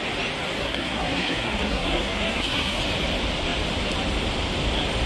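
Steady outdoor city background noise with a low rumble, like distant traffic, and no distinct events standing out.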